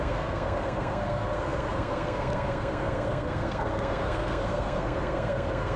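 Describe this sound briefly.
Steady outdoor city background noise with a constant hum running under it.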